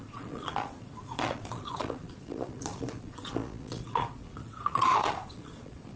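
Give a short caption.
Close-up crunching as a person bites off and chews pieces of a dry grey chalky slab.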